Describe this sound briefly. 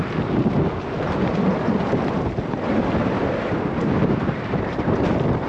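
Wind buffeting the microphone of a helmet-mounted camera during a fast mountain-bike descent, mixed with the tyres rolling over dirt and leaves and the bike rattling over the rough trail. The noise is loud and continuous.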